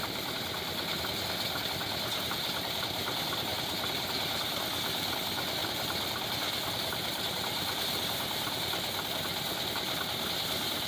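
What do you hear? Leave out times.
Engine-driven soya bean threshing machine running steadily under load, its engine and threshing drum working as bean plants are fed in.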